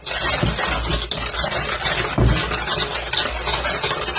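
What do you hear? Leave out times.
Wire whisk beating cake batter in a stainless steel mixing bowl: a quick, continuous clatter and scrape of the wires against the metal.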